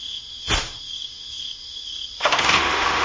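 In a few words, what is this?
electric motor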